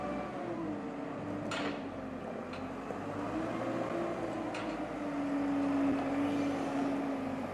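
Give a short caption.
Dieci telehandler's diesel engine revving up and down over and over as the machine works, with a couple of sharp knocks.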